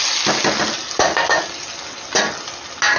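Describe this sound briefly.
Sliced onions going into hot oil in a kadai.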